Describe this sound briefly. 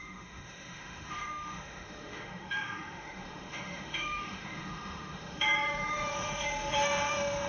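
Narrow-gauge steam locomotive moving slowly, hissing loudly as steam blows from the front of its cylinders.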